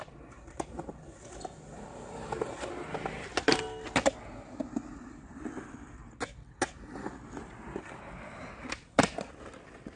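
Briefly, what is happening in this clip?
Skateboard wheels rolling over concrete.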